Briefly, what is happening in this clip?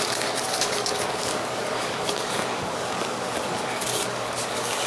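Thin disposable exam gloves being pulled onto the hands, with many small crackles and rubbing sounds, over a steady background hum.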